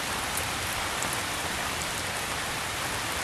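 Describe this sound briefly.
Gentle rain falling steadily: an even hiss of many drops on surfaces.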